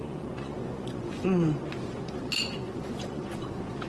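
A person chewing a mouthful of dessert, with a short falling 'mmm' of enjoyment about one and a half seconds in and a brief metallic clink of a spoon about a second later, over a steady low background hum.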